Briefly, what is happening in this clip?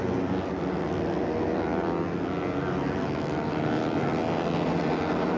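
Several Moto3 race bikes' 250 cc single-cylinder four-stroke engines running at high revs as they race past, their pitches overlapping and shifting.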